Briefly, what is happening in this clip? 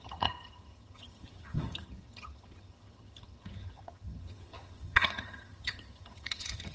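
Eating sounds: chewing.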